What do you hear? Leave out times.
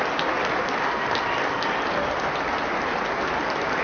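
Large audience applauding steadily.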